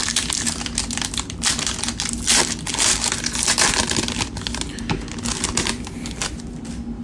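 Foil trading-card pack being torn open and its wrapper crinkled and pulled off the cards: a run of dense crackling that dies down about six seconds in.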